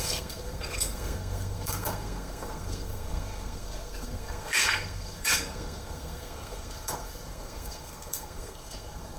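Chicken curry simmering in a steel kadhai on a gas burner: a low steady rumble with a few scattered pops and clicks, the two sharpest about halfway through.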